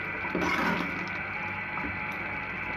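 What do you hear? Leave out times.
Metal spoon stirring thick chicken gravy, just thickened with cornflour, in a steel pan.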